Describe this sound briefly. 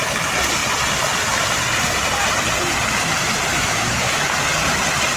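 Fountain with a ring of vertical water jets splashing steadily back into its pool.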